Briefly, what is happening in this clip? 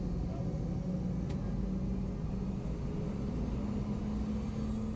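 A Boeing 717's BR715 turbofan engines and its rolling airframe heard from inside the cabin while the jet rolls out and taxis after landing: a steady low rumble.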